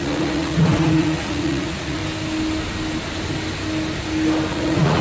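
Commercial chicken pressure fryer running mid-cook under pressure: a steady hum over a hiss, with two short low thumps, about a second in and again near the end.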